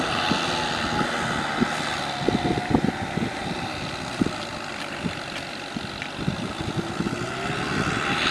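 Kubota M6040SU tractor's diesel engine running under load as it pulls a cultivator through wet paddy mud, its pitch drifting slowly up and down, with irregular low bumps underneath.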